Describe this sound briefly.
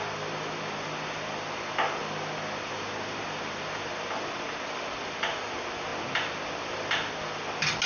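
Hammer blows on a stainless steel sheet clamped in a vice, bending it into a bracket.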